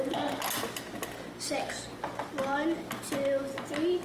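Several sharp plastic clacks and rattles from a Trouble board game: the clear Pop-O-Matic dome being pressed so the die bounces inside it, along with plastic pegs on the board.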